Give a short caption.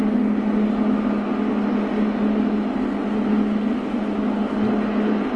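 Boeing 777-300ER's twin GE90-115B turbofan engines running steadily at idle while the airliner stands still on the runway: a loud, even drone with a steady low hum.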